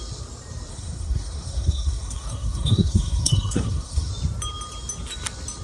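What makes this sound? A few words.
wind chime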